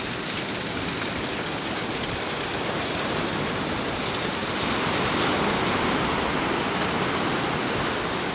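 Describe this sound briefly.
Steady rushing of water.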